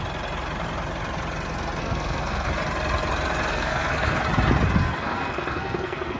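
Tractor engine idling steadily with a low, knocking rumble. It swells briefly about four seconds in, then the deepest part of the rumble thins out.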